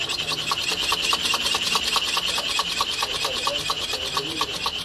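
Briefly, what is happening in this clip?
Homemade three-cylinder triple-expansion steam engine running on its new valve gear, a rapid, even mechanical beat of valve-gear clatter and exhaust.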